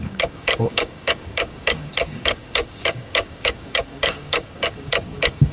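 Quiz countdown clock ticking evenly, about three ticks a second, while the team's answer time runs.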